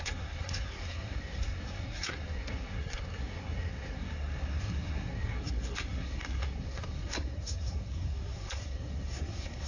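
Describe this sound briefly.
Scattered sharp plastic clicks and light rattles as the parts of a Ryobi REEL EASY+ string trimmer head with its orange bladed attachment are handled and fitted together, over a steady low rumble.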